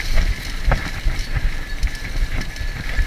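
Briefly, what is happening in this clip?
Mountain bike riding over a dirt singletrack: tyres rolling on the dirt, with frequent short rattles and knocks as the bike goes over bumps, and wind buffeting the microphone as a low rumble.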